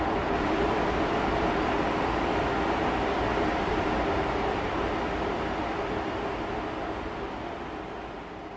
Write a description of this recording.
Station broadcast messages, Construction noise, Sony ECM-MS907, Sony Hi-MD MZ-RH1